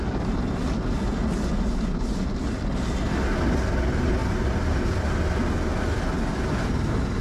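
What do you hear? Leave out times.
Automatic car wash heard from inside the car: a steady rush of water spray over the body and a low machinery rumble.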